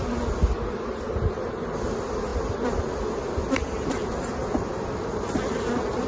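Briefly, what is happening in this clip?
A steady hum of many honeybees buzzing around an opened hive.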